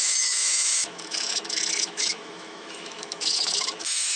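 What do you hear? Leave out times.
Angle grinder cutting and grinding a thin steel strip: a steady, loud hissing grind with a slightly wavering motor whine.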